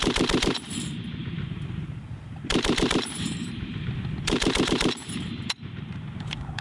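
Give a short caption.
Browning M1919A6 belt-fed .30-06 machine gun firing on full auto in about nine short bursts of a few rounds each.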